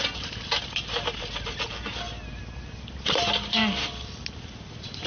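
Scattered wet clicks, knocks and small splashes from a live catfish being handled in a steel bowl of water, the loudest a little past halfway.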